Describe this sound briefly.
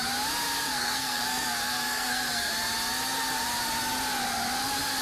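FPV racing quadcopter's motors and propellers whining loudly, heard close up from the drone itself.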